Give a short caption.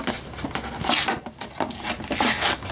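Hands working open a toy's plastic blister pack on its cardboard backing card: irregular crinkles, crackles and taps of stiff plastic and card.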